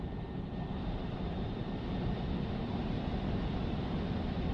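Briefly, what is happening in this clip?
Blower dryer of a Tammermatic T700 rollover car wash comes on abruptly and runs steadily, blasting air over the car, heard from inside the car's cabin as a dense rushing noise with a faint high whine.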